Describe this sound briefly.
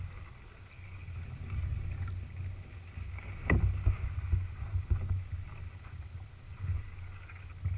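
Kayak paddling heard through a camera mounted on the bow.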